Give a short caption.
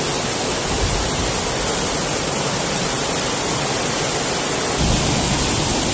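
Fast mountain river rushing over rocks, a steady even hiss of white water.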